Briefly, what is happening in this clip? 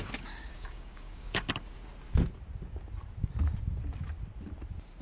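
Clicks, knocks and clunks of a motorhome's side locker door being handled and someone climbing onto the motorhome roof.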